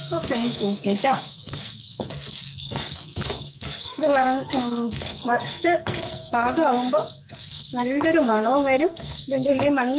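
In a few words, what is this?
roasting dal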